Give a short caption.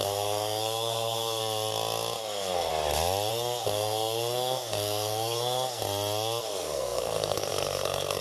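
Stihl MS070 two-stroke chainsaw ripping a coconut palm log lengthwise into planks.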